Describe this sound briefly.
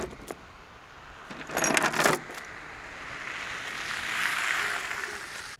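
A steel tow chain clinking and rattling in two loud bursts.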